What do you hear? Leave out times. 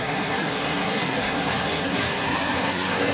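International Harvester 856 tractor and New Holland 36 pull-behind forage chopper running while chopping alfalfa.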